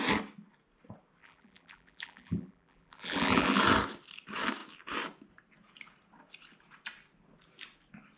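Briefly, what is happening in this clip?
Close-up eating sounds: wet chewing and lip smacks throughout.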